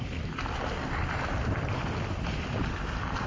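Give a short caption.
Wind buffeting the microphone of a mountain bike's camera during a fast downhill singletrack run, over the rumble of knobby tyres rolling on dry dirt, with scattered knocks and rattles from the bike over bumps. The rush swells and eases as speed changes.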